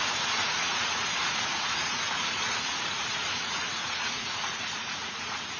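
Audience applauding in a hall, steady, starting to die down near the end.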